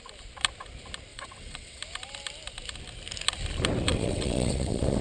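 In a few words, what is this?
wind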